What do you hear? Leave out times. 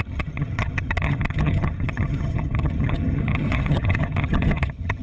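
Snowboard running fast over hard-packed, rutted snow: a continuous rough scraping and chattering of the board, with rumbling wind noise on the camera microphone.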